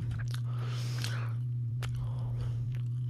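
A person chewing a sandwich close to the microphone, with a few sharp clicks and crunches, over a steady low hum.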